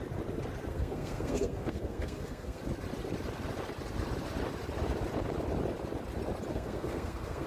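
Wind buffeting the phone's microphone outdoors: a steady, gusting rumble heaviest in the low end, with no speech.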